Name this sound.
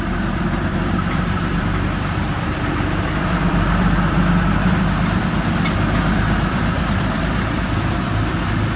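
diesel locomotive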